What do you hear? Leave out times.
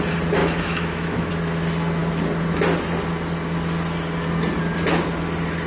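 A mason's steel trowel scrapes and pats wet concrete as it is spread and smoothed between wooden plank forms.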